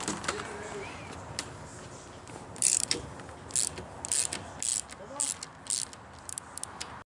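Ratchet wrench turning the bolt of an LED light bar's mounting bracket. From about two and a half seconds in it makes a run of about ten sharp ratcheting strokes, roughly two a second. The sound drops out briefly near the end.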